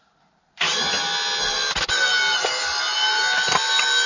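QuickJack portable car lift's electric hydraulic pump running as it raises the car, a steady fixed-pitch motor whine. It starts about a second in and breaks off briefly about two seconds in.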